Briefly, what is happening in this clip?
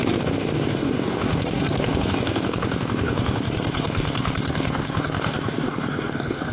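Single-cylinder diesel of a Kubota RT140 two-wheel tractor running hard under load as it drags an implement through mud, each exhaust pulse clearly separate.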